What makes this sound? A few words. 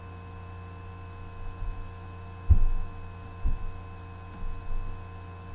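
hum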